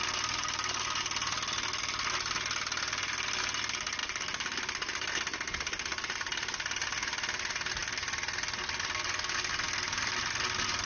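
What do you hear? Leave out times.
Mamod SW1 toy steam wagon, a half-track fitted with a 13 mm big-bore oscillating cylinder, running under live steam: a rapid, steady chuffing of its exhaust with a mechanical clatter.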